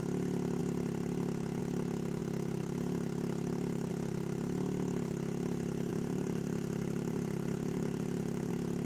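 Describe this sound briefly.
2010 Triumph Speed Triple's inline three-cylinder engine idling steadily through a Competition Werkes aftermarket exhaust, heard close to the muffler outlet.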